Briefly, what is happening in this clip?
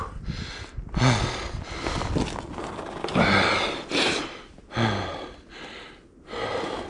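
A man breathing hard and gasping to catch his breath, winded from riding.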